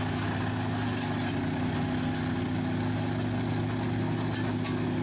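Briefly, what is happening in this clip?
Quad bike pushing a front-mounted RAMMY grass mower that has its own small petrol engine, the engines running steadily as it mows.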